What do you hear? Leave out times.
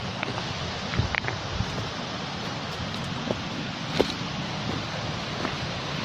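Footsteps on a stony trail, scattered irregular knocks and scrapes, over a steady outdoor hiss of wind and foliage.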